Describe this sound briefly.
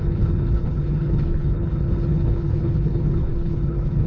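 Airbus A320 cabin noise while taxiing with the jet engines at idle: a steady drone with a low rumble and two constant humming tones, unchanging throughout.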